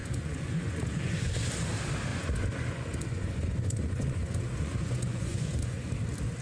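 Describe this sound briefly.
Steady low rumble of wind and road noise on a phone microphone riding through city traffic.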